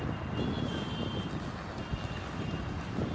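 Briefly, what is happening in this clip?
Busy road traffic: vehicle engines and tyres running steadily, with short horn toots several times.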